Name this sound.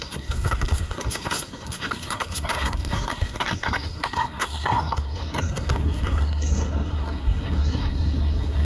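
dog footsteps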